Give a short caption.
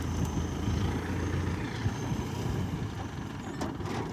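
Diesel engine of an ACE hydra pick-and-carry crane running steadily at idle.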